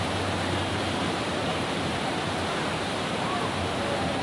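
Whitewater rapids of a mountain river rushing in a steady, unbroken wash of noise.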